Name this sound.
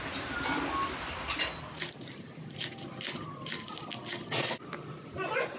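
kitchen utensils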